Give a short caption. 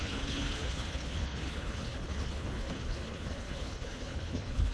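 City street ambience: a steady low rumble of road traffic with cars passing.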